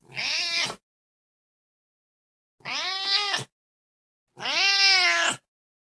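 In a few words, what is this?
cat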